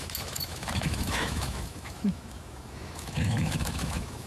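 A horse getting up from a roll on grass and stepping off, heard faintly, with scattered rustles and a short, louder burst of sound about three and a half seconds in.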